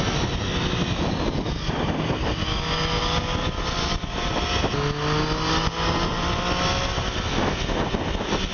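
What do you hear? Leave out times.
Motorcycle engine running at highway speed, rising in pitch several times as the bike accelerates, over a steady rush of wind and road noise.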